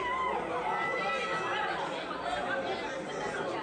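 Crowd of spectators chattering, many voices talking over one another at once, with no single voice clear.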